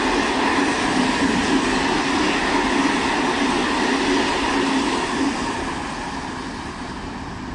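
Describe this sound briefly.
Freight train passing through a station at speed.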